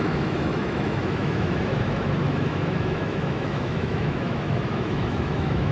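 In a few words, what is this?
street traffic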